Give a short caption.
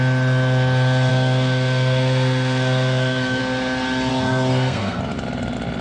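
ECHO PB-8010 backpack leaf blower's two-stroke engine running at full throttle while blowing leaves.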